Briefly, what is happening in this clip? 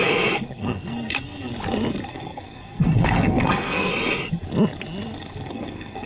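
Scuba diver breathing through a regulator underwater.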